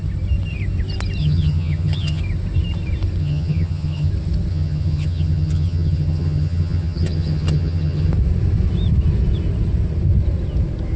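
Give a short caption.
Wind buffeting the microphone in a steady low rumble.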